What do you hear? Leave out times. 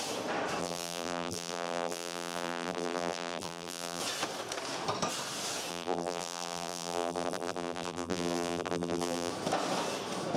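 Plastic and metal parts of a pachinko machine's frame clattering and scraping as they are pried and pulled apart by hand.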